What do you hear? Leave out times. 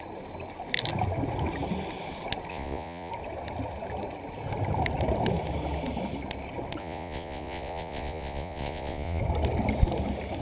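Scuba regulator breathing recorded underwater.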